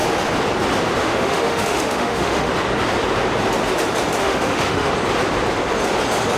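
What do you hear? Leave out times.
Budd R32 subway train entering the station, its wheels running loudly over the track.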